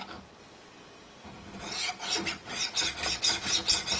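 Flat hand file rasping across the mouth of a .50 BMG brass case that sticks up out of a trim die, filing the excess brass flush with the top of the die to trim the case to length. The strokes begin about one and a half seconds in and come quickly and rhythmically, growing louder.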